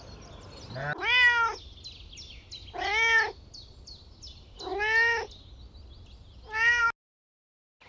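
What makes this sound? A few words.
duck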